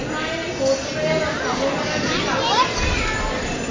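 Many young children's voices chattering and calling out at once, overlapping into a busy hubbub, with a high child's voice standing out near the end.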